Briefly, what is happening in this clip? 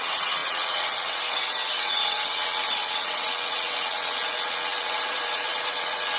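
Angle grinder with an abrasive cut-off disc cutting through the steel pipe of a motorcycle exhaust: a continuous high whine and grinding. Its pitch shifts and its level dips briefly a few times.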